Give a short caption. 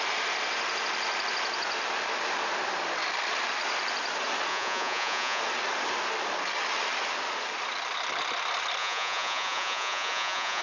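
Caterpillar 3176 inline-six diesel truck engine idling steadily.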